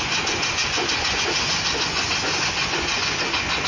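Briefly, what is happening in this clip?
Antique steam traction engine working under load as it pulls a weight-transfer sled, its exhaust beating at a quick, even rhythm over a steady rumble.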